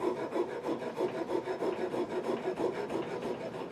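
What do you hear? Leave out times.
Hand hacksaw sawing through a workpiece clamped in a bench vise.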